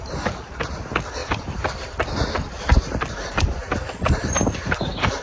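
Running footsteps on an asphalt path at a fast tempo pace, a steady patter of about three strides a second.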